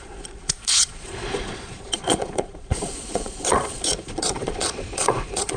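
Hand ratchet clicking in short, uneven strokes as it tightens the nut holding the ring terminals on a battery's positive terminal stud.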